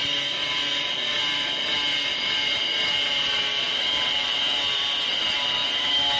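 Angle grinder with a diamond disc cutting through a ceramic floor tile: a loud, steady, high-pitched whine with a gritty cutting hiss.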